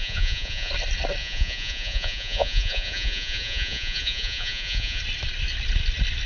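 Underwater ambience picked up by a camera held below the surface of a fish pond: a steady hiss over a low rumble, with scattered faint clicks and small water sounds.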